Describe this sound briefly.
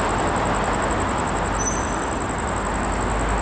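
Steady rumble of vehicle noise.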